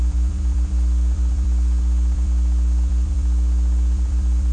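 Steady low electrical mains hum, with fainter steady tones above it and nothing else.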